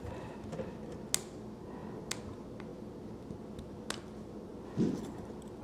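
Sharp clicks of 3D-printed plastic model parts being folded and snapped into place by hand, three of them, with a softer dull handling sound about five seconds in.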